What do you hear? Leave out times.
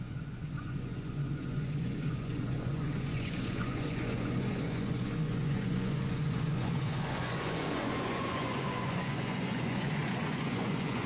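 Diesel-electric passenger train passing close.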